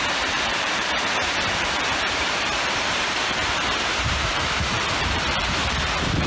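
Steady rushing of the River Dee's rapids far below. From about four seconds in, wind buffets the microphone with an uneven low rumble.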